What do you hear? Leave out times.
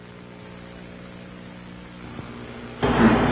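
A faint electrical hum.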